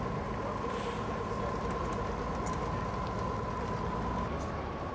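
Kirovets K-700A tractor's YaMZ V8 diesel engine running steadily at low speed as the tractor drives slowly forward, with a steady high whine over the deep engine note.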